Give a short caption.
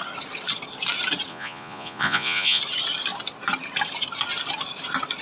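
A spoon stirring mango juice in a stainless steel bowl: the liquid swishing.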